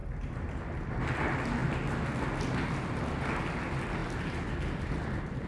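Congregation applauding, swelling about half a second in and holding steady before dying down near the end.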